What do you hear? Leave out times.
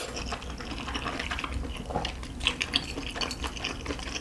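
Close-miked eating of spicy stir-fried ramen noodles: several loud slurps.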